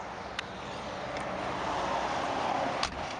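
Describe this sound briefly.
Scattered clicks and knocks from the car's rear seat latch and seatback being handled.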